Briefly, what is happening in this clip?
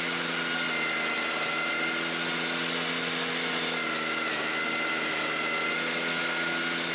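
Ventrac 4520Z tractor's engine running under load while its KC180 stump grinder cuts into a stump. The engine note holds steady but sags in pitch a few times as the cutter bites.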